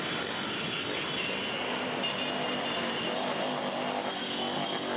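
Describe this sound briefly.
A column of motorcycles riding past on a wet street, engines running over the hiss of tyres.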